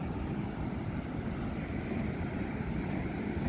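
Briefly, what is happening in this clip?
Ocean surf breaking and washing up the sand, a steady rush that swells and eases, with wind rumbling on the microphone.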